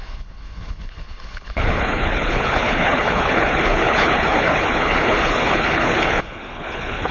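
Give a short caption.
Typhoon-force wind and heavy rain blowing hard, with wind buffeting the microphone.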